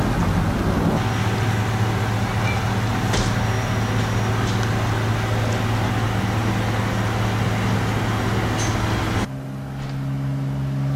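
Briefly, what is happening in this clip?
Road vehicles: a steady engine hum.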